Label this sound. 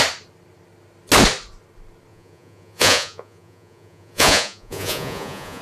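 baking tray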